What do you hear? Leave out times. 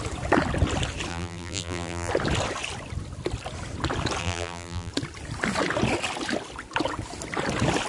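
An inflatable dinghy being rowed: water splashes and laps irregularly against the rubber hull with each oar stroke. Wind buffets the microphone.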